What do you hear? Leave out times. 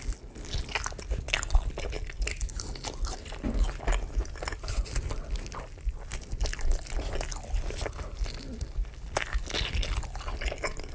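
Close-miked ASMR eating: biting into and chewing a grilled tortilla wrap, with many crunchy bites and mouth sounds.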